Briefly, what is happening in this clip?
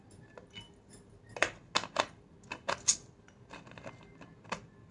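Lid being put on and screwed down on a small glass jar of black peppercorns.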